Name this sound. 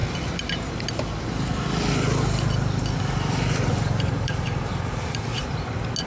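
road traffic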